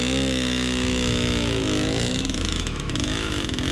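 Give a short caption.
Off-road dirt bike engine pulling along a rough trail.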